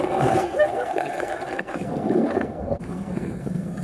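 Skateboard wheels rolling over asphalt in a steady rumble, ending with one sharp clack as the board's tail is popped for a trick.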